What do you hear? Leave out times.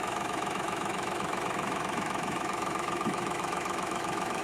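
Diesel tractor engine running steadily with an even, rapid firing beat.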